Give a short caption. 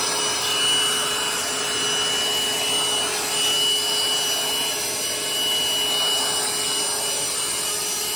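Vacuum cleaner running steadily, a rush of air with a steady whine over it, sucking dust off a refrigerator's condenser coils.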